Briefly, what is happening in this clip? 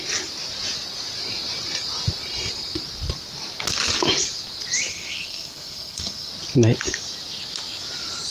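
Steady high buzz of forest insects, with scattered light clicks and rustles as a freshly dug wild yam tuber and the leaf litter around it are handled.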